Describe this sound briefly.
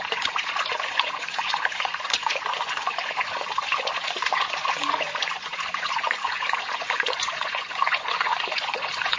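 Shallow stream trickling and babbling steadily over rocks.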